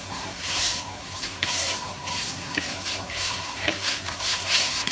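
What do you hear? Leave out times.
Hands rubbing flour and oil together in a plastic bowl, a soft, irregular swishing rasp with stroke after stroke. This is oil (moyan) being rubbed into maida flour before any water goes in.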